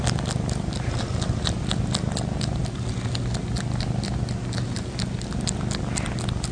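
A cat purring loudly and steadily, close up, with a quick run of light clicks over the purr.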